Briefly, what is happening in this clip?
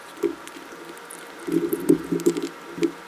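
Metal fork mashing and scraping soft food in a plastic container: irregular short squishy scrapes and taps.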